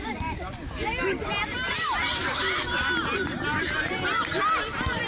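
Distant, high-pitched children's voices calling and chattering across an open playing field, overlapping with other voices.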